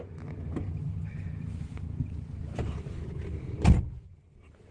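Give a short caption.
The driver's door of a 1954 Ford Crestline opening, with a couple of latch clicks.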